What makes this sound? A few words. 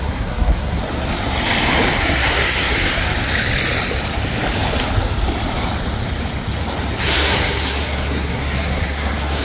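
waves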